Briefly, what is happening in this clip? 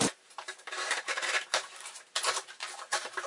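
A scissor blade slits along the packing tape on a cardboard box.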